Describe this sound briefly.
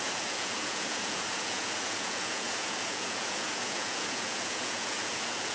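Waterfall: water pouring over rock in a loud, steady, unbroken rush.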